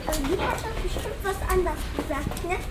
renovierungsarbeiten and en hausfassaden in den wohnblöcken, nachmittags
soundmap nrw:
social ambiences, topographic field recordings